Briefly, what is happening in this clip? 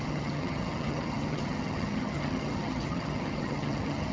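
Streetcar running along its track, heard from inside the car: a steady rumble of motors and wheels on rail, with a few faint clicks.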